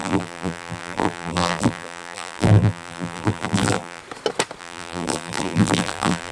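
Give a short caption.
Gear being packed into a plastic sea kayak's deck hatch: irregular knocks and clatter of a metal cooking pot against the hatch rim and hull.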